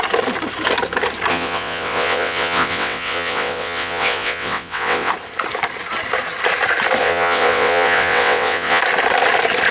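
A child making a buzzing engine noise with the mouth while pushing a toy truck, breaking off briefly about halfway through, with the scrape and crackle of its wheels over dirt and twigs.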